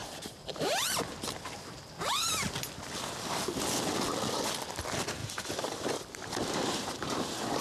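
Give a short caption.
Close, irregular crackling and rustling with many sharp clicks.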